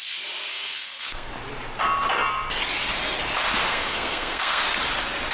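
A spray gun on an air hose hisses as it sprays a mist over the engine bay. It runs in a steady hiss at first and then in several short bursts, each under a second. From about a second in, a low steady hum runs underneath.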